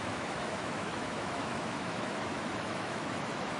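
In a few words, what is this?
stream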